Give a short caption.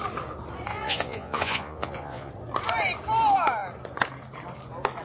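Pickleball paddles striking the hollow plastic ball: many sharp pocks at irregular intervals, with people talking in the background.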